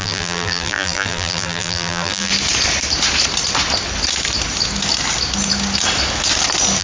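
Scattered small clicks and taps of hands handling stick-skewered chicken, over a steady quiet outdoor background.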